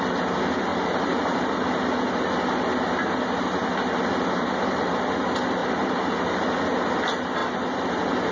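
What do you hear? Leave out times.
Land drilling rig machinery and engines running with a steady drone, broken by a few sharp metallic clanks.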